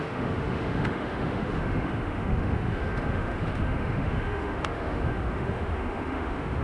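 Jet noise of an Airbus A350-1000 airliner on its landing, its Rolls-Royce Trent XWB engines making a steady rumble with a faint thin whine above it.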